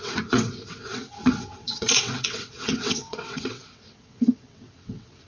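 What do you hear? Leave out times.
Soft dough being pressed and turned by hand in a steel plate.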